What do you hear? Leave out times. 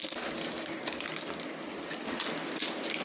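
Utility knife blade scraping and shaving a bar of soap, in repeated crisp scraping strokes with short pauses between, the soap flaking off in shavings.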